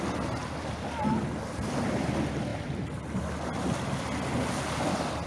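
Small waves breaking and washing onto a pebble beach, with wind rumbling on the microphone.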